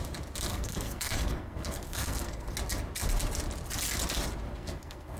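Foil wrapper of a trading-card pack crinkling and tearing as it is pulled open by hand, in a string of short, irregular rustles.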